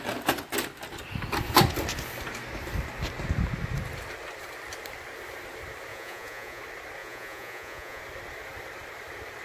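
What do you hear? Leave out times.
VHS cassette being inserted into a VCR: a series of clicks and clunks as the cassette is pushed in and the loading mechanism takes it.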